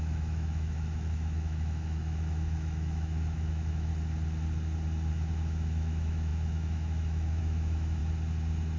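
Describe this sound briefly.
Cessna 152's four-cylinder Lycoming engine and propeller droning steadily in flight, heard from under a pilot's headset ear cup.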